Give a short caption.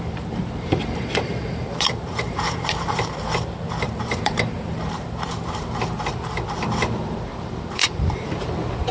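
Small hand tools being handled: scattered sharp clicks and light taps.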